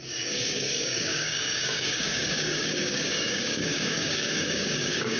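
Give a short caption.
Bathroom tap running into a sink while water is scooped and splashed onto a head to wet it, with small splashes through the steady flow.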